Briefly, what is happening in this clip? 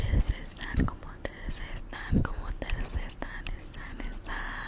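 Inaudible whispering with wet mouth clicks, right up against a handheld recorder's microphones, mixed with a few low thumps from hand movements close to the recorder.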